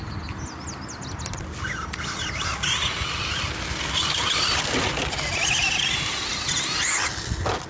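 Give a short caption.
ECX electric RC short-course truck driving on a dirt track.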